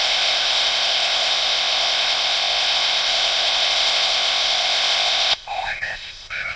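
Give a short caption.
Loud, steady FM radio static hiss from a receiver tuned to the International Space Station's downlink, heard while the station is not transmitting.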